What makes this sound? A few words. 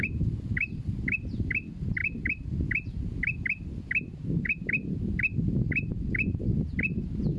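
bulbul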